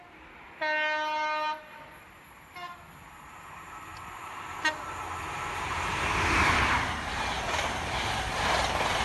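Two-tone horn of a Class 43 HST power car: a short higher note, then a longer lower note, and a brief blip about two and a half seconds in. The noise of the train then builds steadily as it approaches and passes at speed, loudest near the end.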